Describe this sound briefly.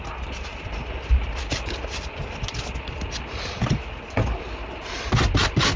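Hand tools working on drywall. First a utility knife cuts plasterboard and a metal taping knife scrapes in scattered strokes.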